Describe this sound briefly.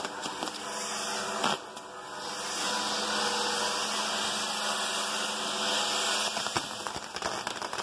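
Fireworks on a firework tower burning: continuous crackling and hissing of sparks with many sharp pops.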